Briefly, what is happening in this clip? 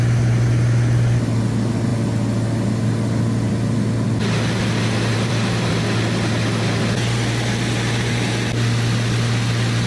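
Steady low drone of a light single-engine propeller aircraft in flight, heard inside the cabin.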